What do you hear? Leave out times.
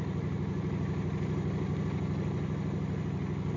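Vehicle engine running while driving.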